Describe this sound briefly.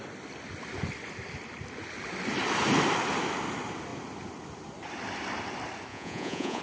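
Sea waves breaking on a beach.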